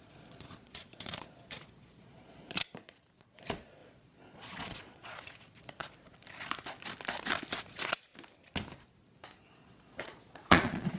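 Mail packages being torn open by hand: irregular bursts of tearing and crinkling, with a sharp snap about two seconds in and a loud rip near the end.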